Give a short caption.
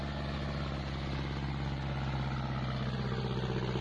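Daihatsu Taft 4x4's engine running under load in deep mud.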